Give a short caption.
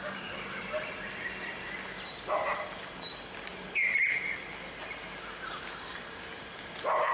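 Birds calling.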